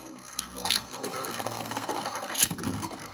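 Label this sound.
spinning top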